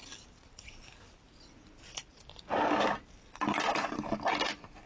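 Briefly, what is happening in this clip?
Hands unpacking a toy clay kit: rustling, scraping and tearing of the cardboard packaging and a metal tin being handled.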